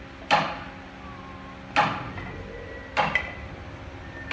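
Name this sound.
knocking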